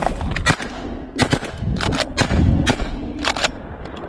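A rapid volley of shotgun blasts from two or more guns at flying ducks: about eight sharp shots in quick succession over roughly three seconds, some coming in close pairs.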